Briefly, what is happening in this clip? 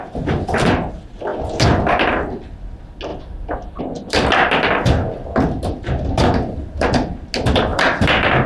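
Table football in play: an irregular run of sharp knocks and clacks as the ball strikes the plastic players and the table walls and the rods are worked.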